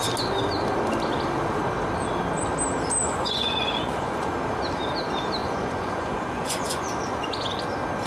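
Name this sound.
songbird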